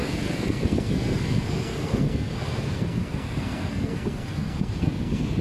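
Steady street traffic: cars and motorcycles running along the road close by.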